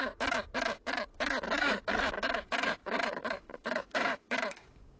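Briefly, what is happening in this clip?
Northern gannets calling in their breeding colony: harsh calls repeated in rapid pulses.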